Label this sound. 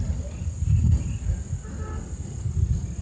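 wind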